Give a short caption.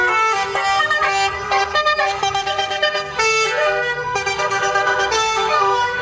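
Bus 'basuri' telolet horn, a set of air horns playing a long tune note after note without a break.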